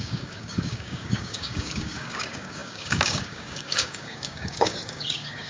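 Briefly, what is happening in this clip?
A puppy splashing with its muzzle dunked in a plastic basin of water.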